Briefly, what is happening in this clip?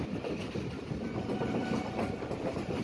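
A Pakistan Railways passenger train running along the line, heard from on board: a steady noise of wheels on the rails with a continuous clickety-clack over the rail joints.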